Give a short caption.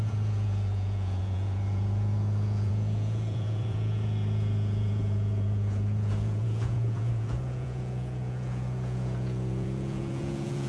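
Motorboat engine running steadily.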